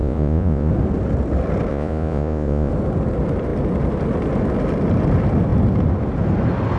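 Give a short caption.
Longboard wheels rolling fast on asphalt, a steady rumble mixed with rushing wind from a downhill run at speed.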